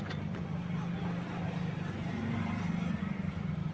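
A steady low motor-like hum that swells slightly in the middle. A few light clicks of metal pipe pieces being handled come at the start.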